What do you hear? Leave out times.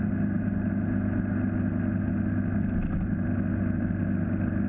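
BMW G650GS single-cylinder motorcycle engine running under way.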